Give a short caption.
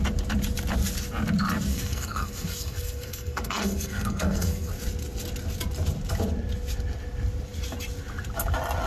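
Scattered clicks and knocks of hands loosening the FASS fuel filter, with a light patter of diesel running out as the fuel system's pressure bleeds off.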